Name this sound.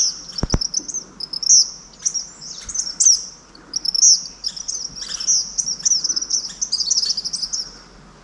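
bird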